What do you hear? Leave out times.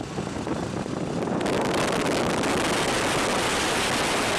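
Loud, steady rushing noise from a moving motorcycle: wind buffeting the phone's microphone along with road noise.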